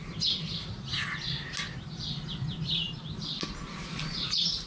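Birds chirping faintly and repeatedly in the background, with a low hum under them. Two sharp clicks stand out, one under two seconds in and one between three and four seconds in.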